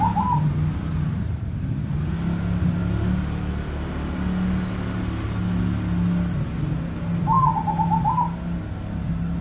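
Perkutut crossing (zebra dove) cooing: two short phrases of quick rolling notes, one right at the start and one about three-quarters of the way through.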